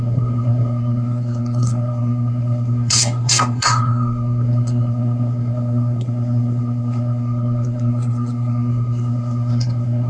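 A metal spoon clinks three times in quick succession against a metal cooking pan about three seconds in, with brief ringing after. A steady low hum runs underneath.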